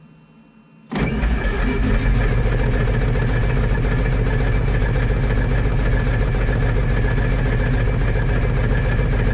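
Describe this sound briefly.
Starter cranking the cold four-cylinder Lycoming aircraft engine.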